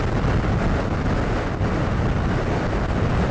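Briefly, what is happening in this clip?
Loud, steady wind rush buffeting the microphone of a Suzuki scooter riding at highway speed, about 80 km/h, mixed with the scooter's running and road noise.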